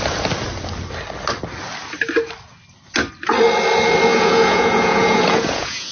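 Sharp clicks from the ignition key being turned on a Honda motorcycle, then the fuel pump priming with a steady whir for about two seconds.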